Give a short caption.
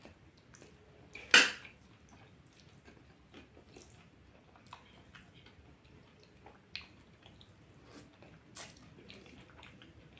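A person chewing food, with scattered sharp clicks and clinks of cutlery and fingers against a stainless steel plate.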